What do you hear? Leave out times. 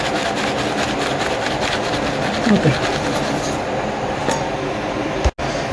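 Flour mix being sifted and stirred in a mesh sieve: a faint, steady scratching and rubbing.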